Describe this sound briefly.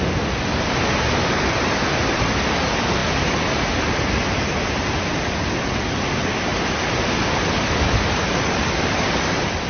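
Multnomah Falls, swollen by heavy rain, making a loud, steady rush of falling water.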